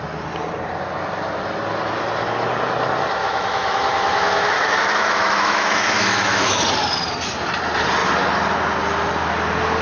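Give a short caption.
Heavy trucks, among them a classic Scania 141 with its V8, pulling away past one after another in three loud passes, engines rising in pitch as they accelerate.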